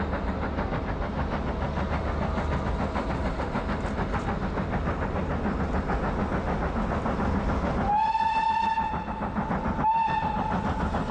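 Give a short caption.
Steam locomotive working hard, its exhaust beating in a steady rhythm throughout.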